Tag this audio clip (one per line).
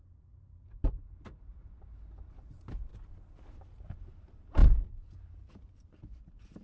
car-interior
getting-in-car
belt
door-slam
seat
car-door